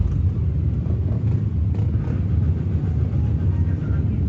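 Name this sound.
motorcycle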